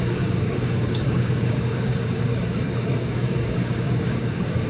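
A stove's blower fan running with a steady hum; it comes on by itself when the stove gets too hot and will not switch off. A single short click about a second in.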